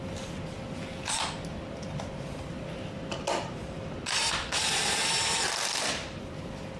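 Two sharp clicks, then a cordless electric screwdriver runs for about a second and a half near the end, driving in a screw that fixes the headlight to the scooter.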